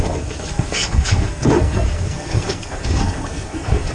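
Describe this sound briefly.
Irregular low rumble of wind and sea around an open fishing boat, with several sharp knocks and thuds scattered through it.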